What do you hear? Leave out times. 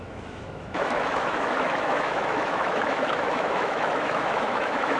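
Shallow river water flowing over rocks.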